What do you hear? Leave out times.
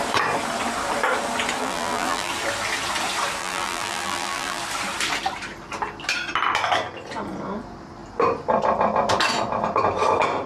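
Dishes, glasses and cutlery clinking and clattering as they are handled at a kitchen sink.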